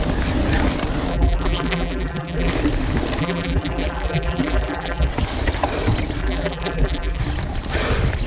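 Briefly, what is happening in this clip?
Mountain bike being ridden fast down a dirt forest trail: wind buffeting the mounted camera's microphone over a steady rumble of tyres, with irregular knocks and clatter from the bike as it rides over bumps.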